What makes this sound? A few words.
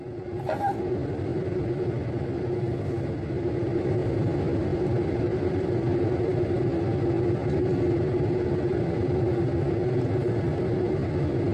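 blender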